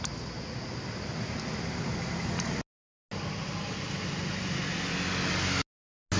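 A steady rushing noise that grows slowly louder, broken twice by brief, sudden drops to dead silence.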